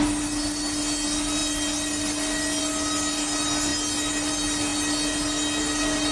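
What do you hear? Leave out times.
A power saw running at a steady hum, cutting through wood.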